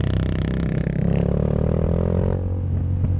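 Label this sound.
motorcycle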